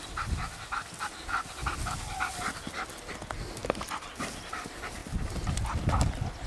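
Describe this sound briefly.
German shepherd panting hard as it runs through dry grass during a retrieve, with repeated short rustles and footfalls.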